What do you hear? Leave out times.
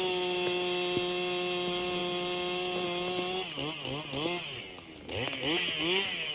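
Gas chainsaw cutting a snow-covered log, the engine held at high revs in long steady stretches, with its pitch sagging and climbing in between as the throttle eases and opens again.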